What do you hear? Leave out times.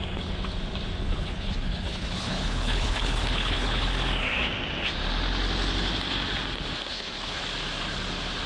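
Car driving slowly, heard from inside: a steady rumble of engine and tyres with wind noise on the microphone.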